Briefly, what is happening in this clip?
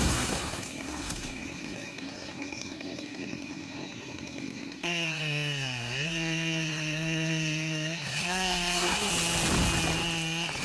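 A small motor running with a high whine.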